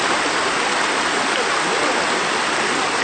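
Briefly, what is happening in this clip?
Shallow stream water rushing steadily over a low rocky step, a constant splashing rush.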